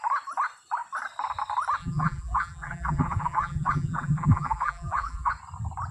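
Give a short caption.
White-breasted waterhen calls.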